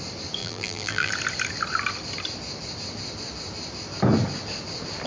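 Metal stovetop moka coffee pot being handled: about a second of light, rapid clinking as its parts are worked, then one loud thump about three and a half seconds in as the pot is set down on the wooden table.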